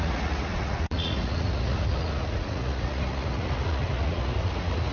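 Aquarium protein skimmer's pump running: a steady low hum with a hiss of air and water over it. It drops out for an instant about half a second in.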